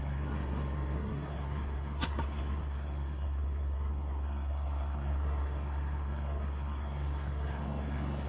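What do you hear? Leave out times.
Semi truck's diesel engine running with a steady low drone.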